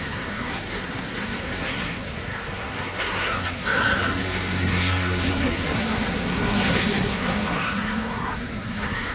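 A flock of Chroicocephalus gulls calling, short squawks repeated every second or two, over a steady low rumble of road traffic.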